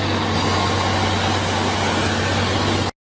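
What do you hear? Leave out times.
Heavy tracked armoured engineering vehicle's engine running loud and steady as its dozer blade pushes through trees and earth.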